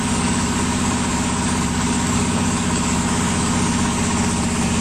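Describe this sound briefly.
A river boat's engine running steadily: a loud, even hum with no change in speed.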